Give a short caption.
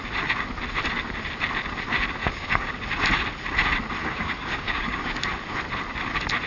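Footsteps crunching on sand and shells, irregular steps over a steady hiss.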